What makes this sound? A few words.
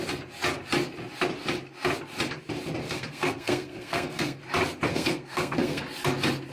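cloth wiping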